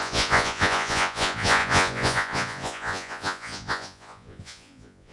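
Audience applauding, thinning out and dying away about four and a half seconds in.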